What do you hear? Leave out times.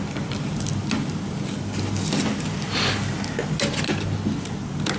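Small irregular clicks and taps of fingers working flat ribbon cables and the flip-up latches of their connectors on an LCD TV's T-CON circuit board, over a steady low hum.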